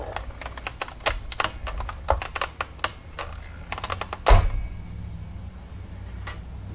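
Hard plastic clicking and scraping as a plastic trim tool pries at the speedometer needle on an instrument cluster's plastic face. The run of quick clicks ends about four and a half seconds in with one loud, sharp snap as the needle pops off its stepper-motor shaft.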